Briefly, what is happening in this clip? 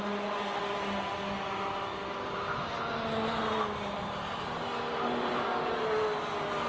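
Several racing go-kart two-stroke engines running hard together at high revs, their overlapping pitches rising and falling as the karts brake and accelerate through corners.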